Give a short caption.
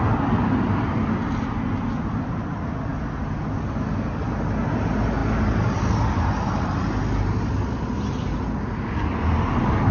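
Road traffic: cars driving past along the street one after another, the sound swelling and fading as each goes by over a steady low rumble of engines.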